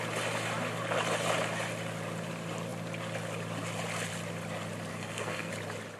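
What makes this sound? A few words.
water splashing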